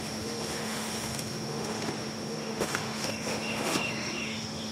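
Outdoor ambience dominated by a steady, high-pitched insect trill. Two brief rustles come about three and four seconds in, and a bird chirps in short, repeated falling notes through the second half.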